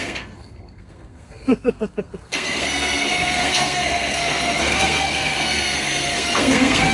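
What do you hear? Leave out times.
A small motor running steadily.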